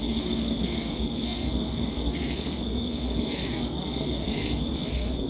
Soundscapes > Nature
Night noises with cicadas, crickets and shakers.